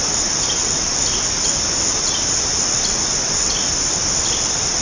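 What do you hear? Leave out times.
Insect chorus of crickets: a steady, high-pitched trilling with no break.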